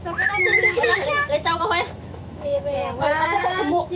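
High-pitched voices of women and small children chattering and calling out over each other, with a drawn-out rising call near the end.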